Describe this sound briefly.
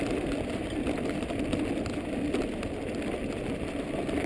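A dog-pulled kick scooter rolling steadily over a snow-covered path: a continuous low hum and hiss from its wheels and frame.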